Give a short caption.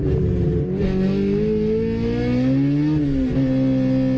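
Honda B20 VTEC four-cylinder swap in a 1991 Civic EF hatchback at full throttle on a drag run. The engine note climbs through the gears, dropping in pitch at three quick upshifts.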